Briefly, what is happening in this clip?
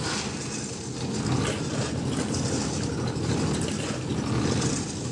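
Engine-driven concrete mixer running steadily as its drum turns, with the clatter of shovels scraping into crushed stone and metal pans knocking together.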